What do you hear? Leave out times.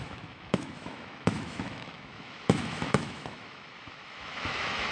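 Aerial fireworks shells bursting in steady succession.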